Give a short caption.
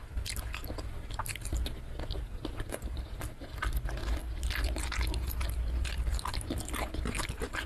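A person chewing and crunching food close to the microphone, with many sharp, irregular wet mouth clicks and smacks.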